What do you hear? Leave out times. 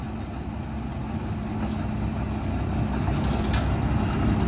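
Diesel tractor engine running steadily and growing louder as the tractor draws closer.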